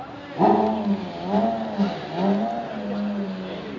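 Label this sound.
voice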